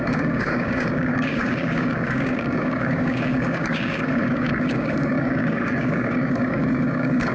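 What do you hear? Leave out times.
A small motor drones at a steady pitch.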